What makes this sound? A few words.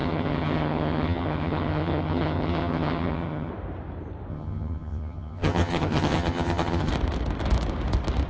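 explosive charges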